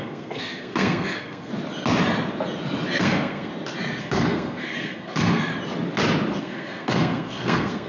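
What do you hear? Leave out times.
Basketball dribbled on a wooden plank floor.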